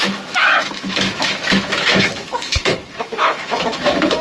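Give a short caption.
Chickens clucking and calling around the feet.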